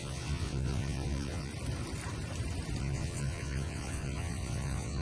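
Heavy rain falling steadily on a flooded street's standing water, an even hiss of drops with a low rumble underneath.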